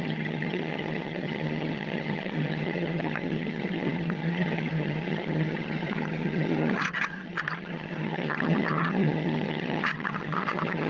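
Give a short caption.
Underwater sound picked up by a camera in a waterproof housing.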